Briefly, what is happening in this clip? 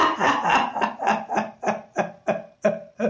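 A man's acted laughter: a sudden burst.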